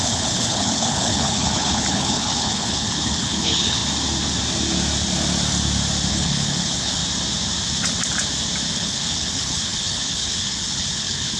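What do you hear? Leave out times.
Steady high-pitched insect drone.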